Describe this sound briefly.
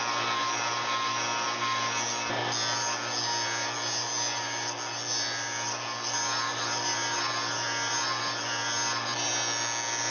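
A grinder fitted with a sanding disc runs steadily while a walnut piece is pressed against it and sanded.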